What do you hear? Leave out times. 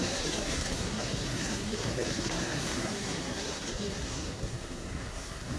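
Wind buffeting the microphone over small waves washing and splashing against the rocks of a jetty.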